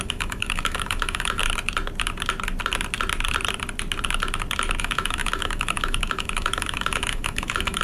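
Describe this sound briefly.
Continuous typing on a GMMK Pro mechanical keyboard with a brass plate, lubed Zykos tactile switches and ePBT PBT keycaps: a dense, steady clatter of keystrokes.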